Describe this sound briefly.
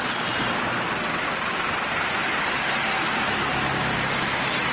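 City street traffic: cars and other vehicles passing close by with engines running and tyre noise, steady throughout.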